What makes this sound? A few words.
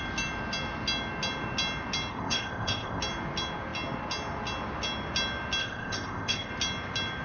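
crossing bell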